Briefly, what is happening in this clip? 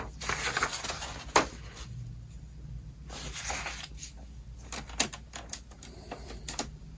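Canon PIXMA MG6220 all-in-one's scanner running.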